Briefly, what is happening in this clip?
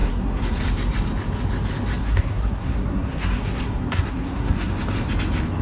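Paintbrush bristles brushing across canvas paper in many short strokes, some in quick runs, a soft rubbing hiss.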